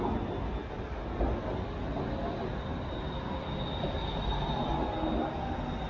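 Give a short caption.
Electric metro train running, a steady rumble with a thin high whine above it.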